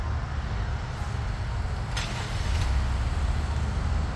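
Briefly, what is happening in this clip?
Steady low rumble of a running vehicle.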